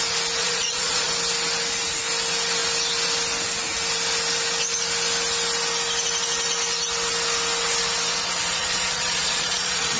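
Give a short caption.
Electric angle grinder running steadily with a sanding disc worked against a motorcycle clutch basket, a constant whine over a rough grinding hiss. It is smoothing out notches that the clutch friction plates have worn into the basket's fingers.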